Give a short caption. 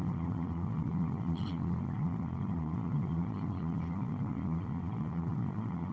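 Steady low road and engine noise inside a moving car's cabin at traffic speed.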